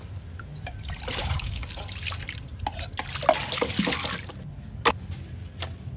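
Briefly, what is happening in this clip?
Water pouring and splashing into a basin while coconut-shell cups, calabash bowls and wooden spoons are handled in it, with sharp knocks of shell and wood against each other. The splashing is loudest in two spells.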